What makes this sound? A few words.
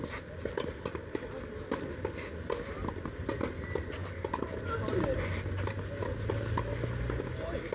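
tennis ball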